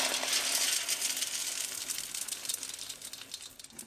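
Wood pellets pouring out of a Yoder YS640 pellet smoker's hopper clean-out chute into a metal can: a loud, dense rattling rush that thins out to scattered clicks of the last pellets by the end.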